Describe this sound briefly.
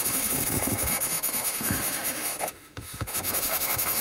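Lightwish pastel pencil scratching across paper in quick, short hatching strokes, laying in green tree foliage.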